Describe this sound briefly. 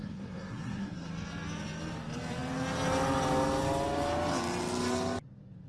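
Cars lapping a race circuit, their engines revving up and down through the gears as they drive past, in a string of short clips joined by abrupt cuts.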